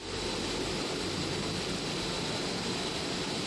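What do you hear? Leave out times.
PP hollow corrugated sheet extrusion line running.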